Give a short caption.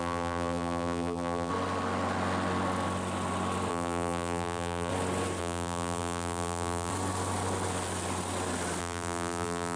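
Greenworks Commercial 82V cordless lawn mower running with a steady whine from its electric motor and spinning blade.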